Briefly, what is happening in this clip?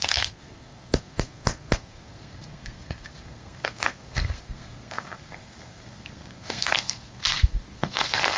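Dried plaster clay shell cracking and crumbling as fingers squeeze and tear it apart, a crisp crackling crunch in rapid runs.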